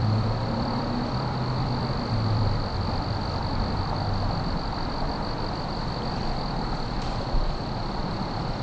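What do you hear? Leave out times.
Woodland ambience: a steady high-pitched insect-like trill over a rustling background.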